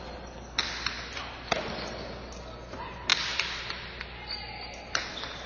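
Jai-alai rally: the hard pelota cracking against the fronton walls and into the players' cestas. Four loud hits about a second or two apart, with lighter clicks between them, each ringing in the large hall.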